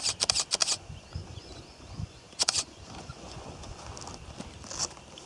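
Camera shutters firing in quick bursts: a rapid run of about six clicks at the start, a short burst of a few more midway, and a single click near the end.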